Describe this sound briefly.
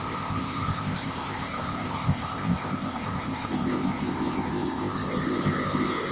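Steady rushing machinery noise with a faint, even high whine.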